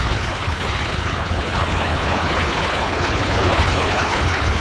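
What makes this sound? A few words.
waves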